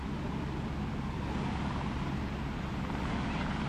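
Ocean surf breaking and washing up a sandy beach: a steady, loud rush with a constant low rumble and hum.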